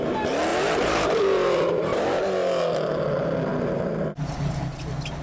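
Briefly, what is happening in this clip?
A car engine revving hard as the car pulls away.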